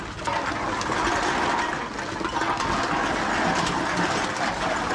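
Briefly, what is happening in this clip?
Aluminium cans and plastic bottles clinking and rattling as they are handled in wire shopping trolleys and fed into TOMRA reverse vending machines, with the machines' intake mechanism running.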